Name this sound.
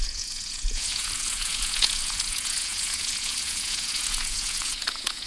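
frying fish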